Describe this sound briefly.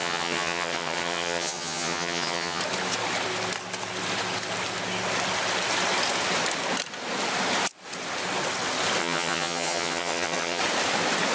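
Sea water washing against a rocky shore, a steady rushing noise.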